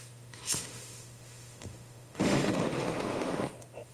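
A sharp click just under a second in, then a hard, noisy breath blown out close to the microphone for over a second.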